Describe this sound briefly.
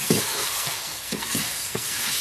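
Wooden spoon stirring raw rice into a sizzling meat and tomato mixture in an aluminium pot: rice frying in the fat before the broth goes in. Repeated scrapes and knocks of the spoon against the pot sound over a steady frying hiss.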